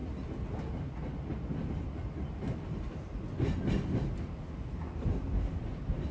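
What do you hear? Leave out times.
Hankyu 7000 series electric train running, heard from on board.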